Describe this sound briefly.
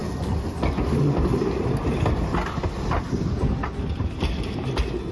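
Hiroden 5000-series Green Mover articulated low-floor tram passing at close range: a steady low rumble of the running gear.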